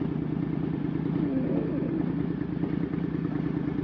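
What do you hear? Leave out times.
Harley-Davidson Road King Special's V-twin idling at a stop.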